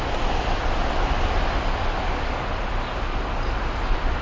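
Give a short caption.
Steady low rumble under a continuous wash of background noise, with a faint hum running through it.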